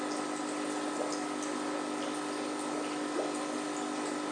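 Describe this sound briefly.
Aquarium pump running: a steady electric hum over the constant bubbling and trickling of tank water, with faint drips or bubble pops now and then.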